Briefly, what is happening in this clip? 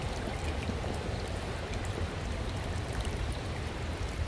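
Small stream of water running and trickling steadily over stones as it refills, its flow returning after a blockage upstream was cleared.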